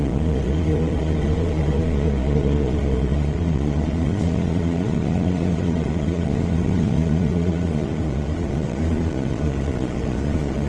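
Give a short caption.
Mercedes-Benz O305 city bus heard from inside the passenger cabin.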